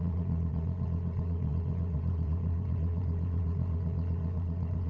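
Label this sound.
car exhaust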